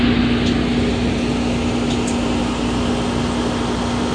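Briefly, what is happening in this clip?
Steady mechanical hum of a running machine, with one constant tone over a low noise and a few faint clicks.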